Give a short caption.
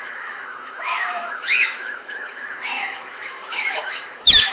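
Caged rose-ringed parakeets calling.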